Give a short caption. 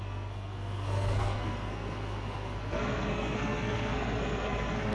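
Fire engine engines running at the scene, a steady low drone whose level and tone shift abruptly a few times.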